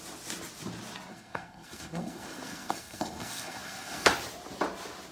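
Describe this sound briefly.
Fabric rustling with scattered plastic clicks and knocks as the fabric cover of a Bugaboo Fox pushchair is unbuttoned and worked off its frame.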